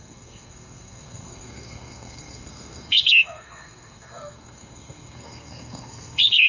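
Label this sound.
bulbul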